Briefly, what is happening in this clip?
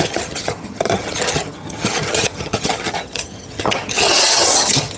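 Pieces of corrugated cardboard being handled, bent and folded by hand: irregular rustles, scrapes and creases.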